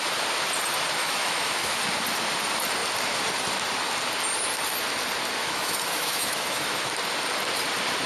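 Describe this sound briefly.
HO-scale model train rolling along Märklin track with a steady rushing hiss.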